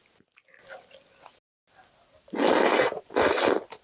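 Close-miked eating sounds over a spoonful of budae-jjigae stew: faint chewing, then two loud, breathy half-second bursts of air through pursed lips at the spoon, a little under a second apart.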